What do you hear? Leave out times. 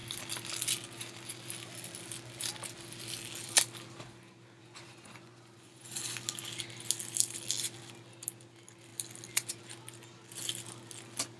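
Crinkling and tearing of a small foil blind-bag wrapper being picked open by hand, in irregular spurts of rustling with small sharp clicks and quieter gaps between them. A faint steady hum runs underneath.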